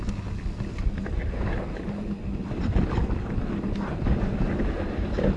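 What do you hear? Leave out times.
Riding noise from a mountain bike descending a dirt trail: wind buffeting the camera microphone, with the tyres rumbling over the ground and the bike rattling and clicking over bumps.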